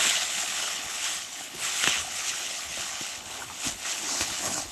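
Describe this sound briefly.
Rustling and crackling of weeds and leafy plants being pulled up and handled by hand, rising and falling in uneven swells with a few sharp crackles.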